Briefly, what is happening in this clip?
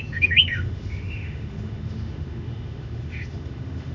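Caged red-whiskered bulbuls calling: short sharp chirps and brief warbled phrases come scattered through.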